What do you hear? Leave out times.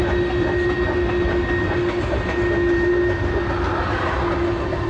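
Norfolk Southern freight train rolling by: a continuous rumble of wheels on the rails, with a steady tone running through it.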